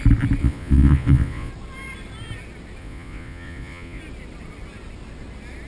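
Loud low thumps and rumbling on the camera microphone through the first second and a half, with a couple of sharp clicks, then faint distant calls over a quiet outdoor background.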